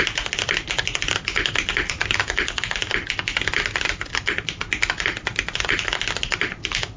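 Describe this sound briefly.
Continuous typing on a Nuxros RE65 prototype mechanical keyboard with Cherry MX Hyperglide Brown tactile switches on an FR4 plate, DCS-profile keycaps and foam in the case: a dense stream of key clicks, with a few brief pauses.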